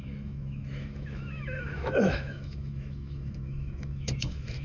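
Tent strap hardware being hooked up at the rear of a pickup: a couple of sharp clicks just after four seconds in. A steady low hum runs under it, and there is one short, loud cry falling in pitch about two seconds in.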